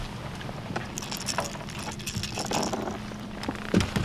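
Steady low hum of a boat motor running at trolling speed, with a few sharp clicks near the end.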